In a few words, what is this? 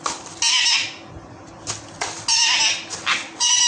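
parakeet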